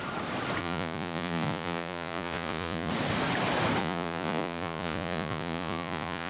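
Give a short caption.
Ocean surf.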